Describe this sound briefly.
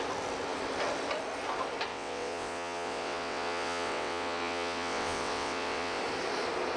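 Several hydraulic excavators working at once: a steady engine drone with a few short knocks.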